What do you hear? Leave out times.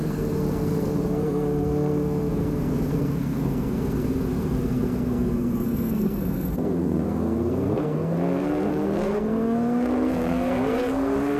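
Benelli 600i's inline-four engine under way, heard from the bike itself, revving up and easing off again and again through the gears.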